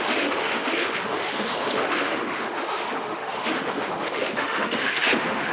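Wind and road noise from a moving motorcycle, a 2018 Yamaha MT-07, heard through a helmet-mounted camera's microphone: a steady, even rush with no clear engine note standing out.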